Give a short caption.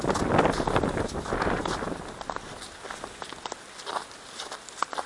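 Footsteps on thin snow and grass at a steady walking pace, each step a short sharp crunch.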